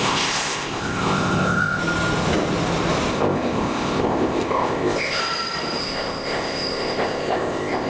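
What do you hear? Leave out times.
New York City subway train in an underground station: a steady hum and rumble of train equipment and rolling stock.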